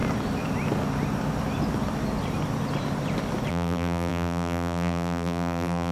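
Feral hogs feeding and rooting, with soft animal noises over a steady low hum. Many short, high chirps run through the middle.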